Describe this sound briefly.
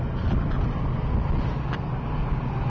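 Outboard motor of a center-console powerboat running at speed as it passes close by.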